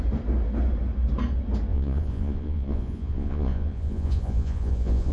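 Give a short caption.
Shoreliner II passenger cab car running on the rails: a steady low rumble of wheels on track, with scattered clicks and rattles of the car body.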